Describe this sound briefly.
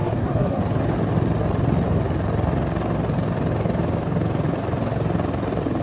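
Rescue helicopter hovering close overhead during a hoist winching: steady, loud rotor beat and engine noise.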